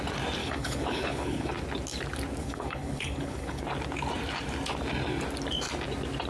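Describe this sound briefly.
Close-up sounds of a person chewing and biting chicken and shrimp fettuccine Alfredo, with frequent sharp clicks scattered throughout.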